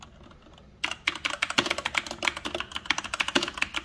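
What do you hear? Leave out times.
Typing on a Redragon Dark Avenger mechanical keyboard with Red switches: fast runs of keystroke clacks.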